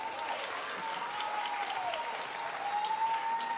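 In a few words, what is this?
audience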